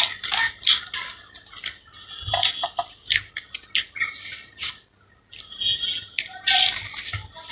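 Close-up mouth sounds of a person eating: wet smacks and clicks of the lips and tongue while chewing, coming in irregular clusters.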